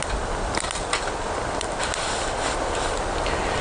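Small twig fire crackling in a folding Lixada wood-burning camp stove, with a handful of sharp pops scattered through it, two of them close together about a second in.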